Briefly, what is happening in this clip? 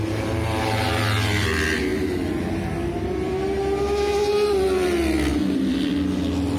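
Racing motorcycle engine running hard as it accelerates down the track.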